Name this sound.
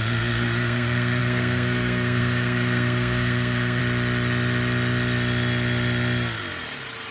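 model engine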